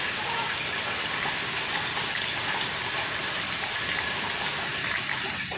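Soft water swishing as a plastic fish bag is pushed and tilted through a tub of water to let guppies out. There are a few faint clicks, about three-quarters of a second, two and a third seconds and five seconds in.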